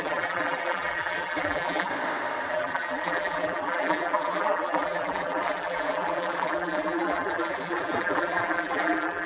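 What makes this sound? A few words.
soundtrack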